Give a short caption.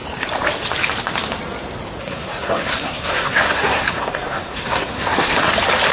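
Dogs wading and pawing in shallow water at a muddy pond edge.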